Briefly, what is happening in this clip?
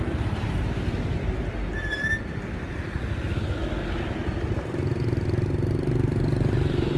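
Motor scooter engine running steadily at low riding speed, a continuous low hum.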